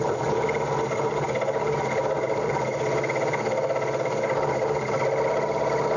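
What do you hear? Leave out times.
Craftsman 22-inch scroll saw running at a reduced speed, its blade reciprocating steadily as it cuts small inside cutouts in oak. The sound breaks off a few times.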